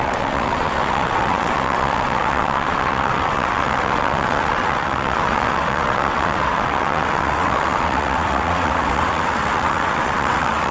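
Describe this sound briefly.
Twin-engine jet airliner taking off, its engines at takeoff thrust giving a loud, steady rushing noise as it climbs away.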